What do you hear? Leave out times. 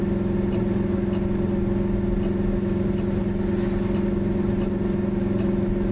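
Car engine and road noise, heard from inside the cabin while driving at a steady speed, as a constant drone.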